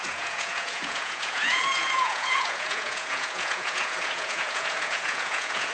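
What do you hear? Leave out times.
Audience applauding steadily.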